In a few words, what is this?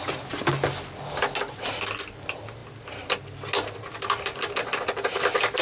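hand tools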